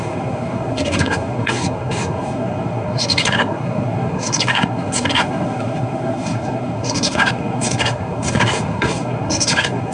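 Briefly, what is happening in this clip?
Chef's knife slicing red peppers on a wooden cutting board.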